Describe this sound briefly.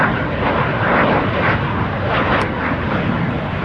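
Alpha Jet trainers taking off one after another.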